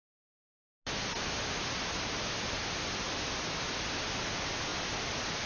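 Steady hiss of white-noise static that switches on abruptly about a second in and cuts off just as suddenly about five seconds later.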